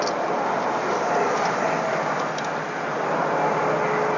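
Steady background hum of distant engine noise, with a few faint light clicks.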